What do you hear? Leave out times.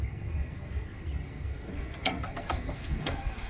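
Steel open-end spanner working fuel-line fittings on a tractor's diesel engine: a scattered string of sharp metal clicks, taps and clinks as the nuts are turned and the spanner is repositioned.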